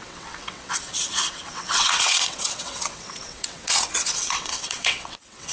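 Origami paper crinkling and rustling as fingers press and shape its folds: a run of short, dry crackles.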